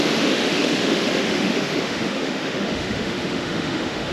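Steady hiss of small waves washing on a sandy beach, easing slightly toward the end.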